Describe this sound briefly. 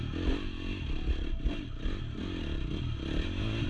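Honda CRF four-stroke dirt bike engine revving up and falling back again and again as it is ridden off-road, with frequent clattering knocks.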